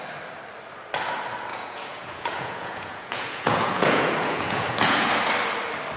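Badminton rackets striking a shuttlecock in a rally, about six sharp hits roughly a second apart, each ringing on in the echo of a large gymnasium.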